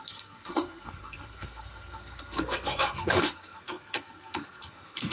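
A thin file scraping across the copper contact strips of a star-delta starter's contactor, in a few short, irregular strokes, rubbing off carbon buildup from the contacts.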